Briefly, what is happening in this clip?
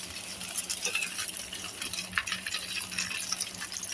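Oil sizzling and crackling steadily around egg-and-tofu patties shallow-frying in a metal pan. A few sharp clicks of a metal spatula against the pan come through the sizzle.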